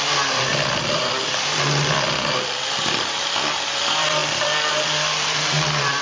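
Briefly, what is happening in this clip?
Electric angle grinder with a sanding pad running and sanding the edge of a pine board: a steady motor whine over the rasp of abrasive on wood, with a low hum that comes and goes as the disc works along the edge.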